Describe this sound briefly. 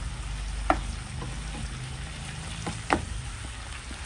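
Chicken breast pieces sizzling in hot oil in a nonstick pan: a steady frying hiss. Occasional sharp knocks come from a wooden spoon against the pan as the meat is stirred.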